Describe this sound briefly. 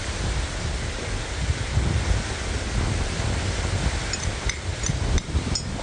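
Wind buffeting the microphone.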